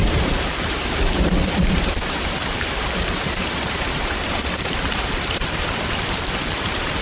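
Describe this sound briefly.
Forest rain falling steadily, with scattered drop ticks.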